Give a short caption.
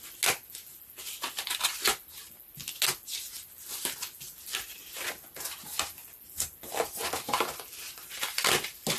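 Die-cut card stock being pressed out of its sheet with a stick tool: irregular sharp snaps and pops as the pieces break free, with paper rustling between.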